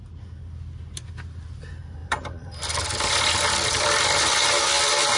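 Cordless ratchet spinning the ball joint nut back onto its stud, threaded on in reverse: a steady buzzing run with fast clicking that starts about two and a half seconds in and lasts several seconds, after a few light clicks of the tool being set in place.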